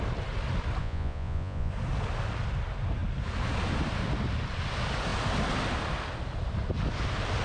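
Small waves breaking and washing up a sandy shore, one swelling about halfway through and another near the end, over a steady rumble of wind on the microphone.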